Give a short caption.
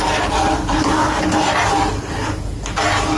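Steel spoon stirring hot milk in an aluminium kadhai, with a few soft scrapes and clinks of the spoon against the pan.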